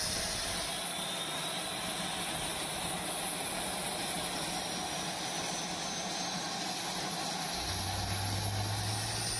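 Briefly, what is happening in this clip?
Dassault Rafale's twin Snecma M88 turbofans running at taxi power: a steady jet hiss with thin whining tones that climb slowly in pitch.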